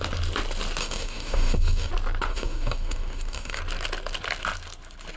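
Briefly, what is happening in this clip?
Plastic shrink wrap crinkling and tearing as a sealed trading-card hobby box is unwrapped and opened.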